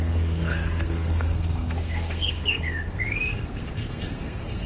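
Outdoor ambience: a steady low rumble under a thin steady high tone, with a few short bird chirps that fall and rise in pitch about halfway through.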